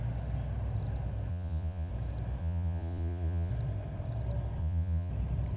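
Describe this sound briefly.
Evening bush ambience: insects trilling steadily at a high pitch, with a softer pulse repeating over them.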